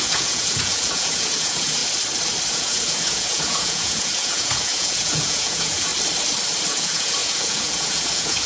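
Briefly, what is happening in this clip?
Knife tapping now and then on a cutting board while fat is trimmed from raw oxtails, a handful of short clicks over a steady hiss.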